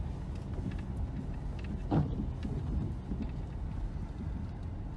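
A Subaru car driving off-road through snow, a steady low rumble of engine and rough ground with small knocks and rattles. About two seconds in there is a single short, louder thump.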